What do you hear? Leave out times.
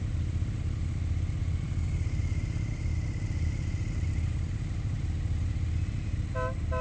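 Touring motorcycle engine running steadily at cruising speed with wind noise, heard from the rider's seat.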